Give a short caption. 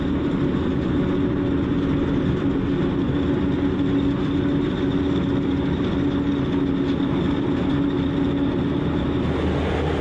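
John Deere 9000-series self-propelled forage harvester running under load while chopping maize: a loud, steady engine drone over the rushing hiss of the crop going through the machine.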